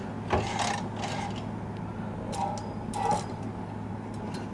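Short clicks and scrapes of the plastic and metal parts of a Silver Reed SK160 mid-gauge knitting machine being handled as the main yarn is threaded back, in two brief clusters in the first three and a half seconds.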